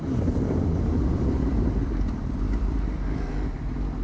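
Honda CB1000R inline-four motorcycle engine running at low speed in city traffic, mixed with a choppy rumble of wind and road noise at the microphone.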